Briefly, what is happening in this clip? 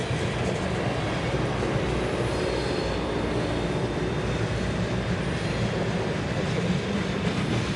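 Freight train cars rolling past close by.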